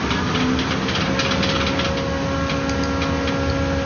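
OKI C332dn colour LED printer running as it starts a print job: a steady mechanical whir with several held humming tones, more of them setting in about two seconds in, and light ticks.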